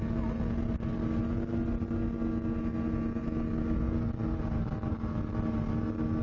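Snowmobile engine running steadily at cruising speed, a constant drone that holds one pitch with no revving, over a dense rushing noise of wind and track.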